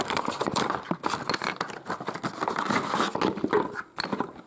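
Hands rummaging through cardboard packaging and wooden toy railway track pieces: crinkling and tearing of the packaging mixed with many small wooden knocks and clacks, thinning out near the end.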